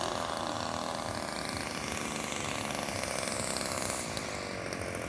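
Engine of a radio-controlled Yak 54 model aerobatic plane running steadily on its landing approach, its pitch drifting up and down.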